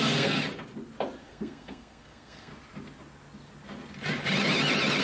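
Cordless drill with a spot weld drill bit running under load, cutting through spot welds in the steel floor. It stops under a second in, a few light knocks follow, and it starts up again near the end.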